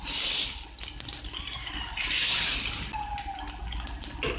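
Idli-dosa batter sizzling and crackling in hot oil in the cups of a kuzhi paniyaram pan, with many small pops and two louder swells of hiss, about a half and two and a half seconds in.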